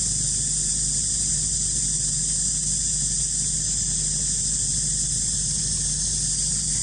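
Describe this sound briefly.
A steady low hum, like an engine running, under a constant high-pitched hiss.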